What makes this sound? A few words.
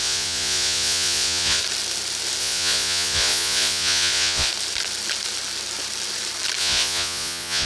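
vacuum cleaner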